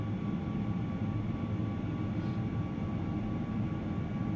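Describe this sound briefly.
A Rolls-Royce Trent 800 high-bypass turbofan on a Boeing 777-300 running at climb power after take-off, heard inside the cabin. It makes a steady low rumble, with several steady whining fan tones held level above it.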